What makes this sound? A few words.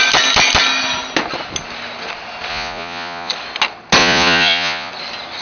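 gunfire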